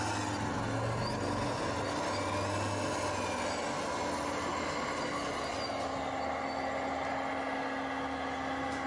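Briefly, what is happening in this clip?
Radio-controlled model construction vehicles running, with steady motor and gear whine and a few clicks.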